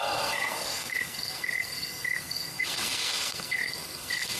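Crickets and other insects chirping in an evening chorus: one short chirp repeats about twice a second, with a higher pulsed trill over it. About three seconds in there is a brief burst of noise and a sharp click.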